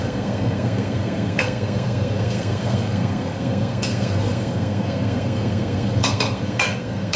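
Metal spatula scraping and clanking against a metal kadai while stirring chicken curry: a few scattered scrapes at first, then a quick run of clanks near the end, over a steady low hum.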